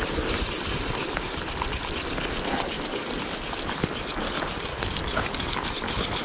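Shallow river running over a stony riffle, a steady rushing hiss, with wind buffeting the microphone. Irregular small crunches of footsteps on gravel and dry grass run through it.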